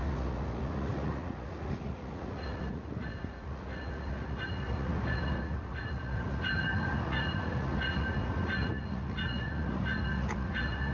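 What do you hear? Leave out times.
CN freight train approaching and passing.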